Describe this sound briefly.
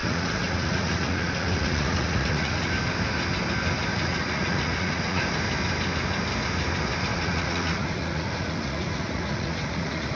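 Steady rumble of engines running.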